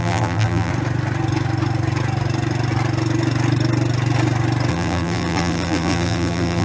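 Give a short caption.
Motorcycle engine running at an even cruising speed while riding a rough dirt track, a low drone holding one pitch, with road noise over it.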